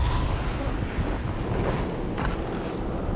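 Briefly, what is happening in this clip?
Wind buffeting a skier's camera microphone, a heavy low rumble over the hiss of skis running through powder snow.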